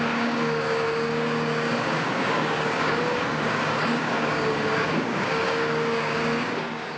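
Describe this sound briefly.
Heavy diesel engine of a mobile crane truck idling steadily.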